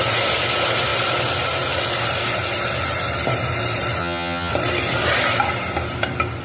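Water poured into a pressure cooker onto hot fried masala, drumsticks and potatoes, hissing and sizzling. Near the end a metal ladle stirs the curry, clinking a few times against the cooker.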